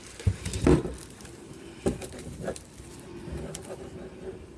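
Fingers and fingernails picking at the clear plastic wrapper on a pack of patterned paper: small crinkles, scratches and taps, with one sharper click about a second in.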